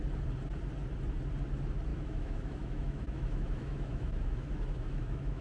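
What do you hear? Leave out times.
Small open boat's outboard motor running steadily at cruising speed, a low even hum over a hiss of wind and water rushing past the hull.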